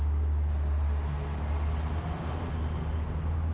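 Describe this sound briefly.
Heavy road traffic on a multi-lane urban highway: a steady low rumble of bus and truck engines over general traffic noise.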